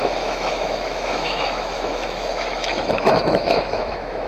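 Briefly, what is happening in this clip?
Fire hose jet spraying water onto a burning rubbish pile: a steady rushing hiss with scattered crackles and pops.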